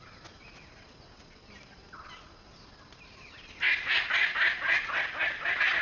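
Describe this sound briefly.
Palm cockatoos calling: two bouts of harsh, rapidly repeated squawks.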